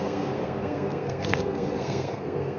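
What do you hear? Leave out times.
Steady low hum in the room with a few faint clicks and scrapes, as a metal fork is picked up and handled at the table.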